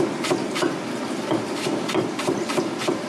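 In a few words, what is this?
knife chopping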